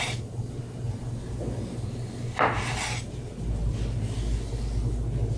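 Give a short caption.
A long knife slicing a tuna loin into sashimi on a bamboo cutting board.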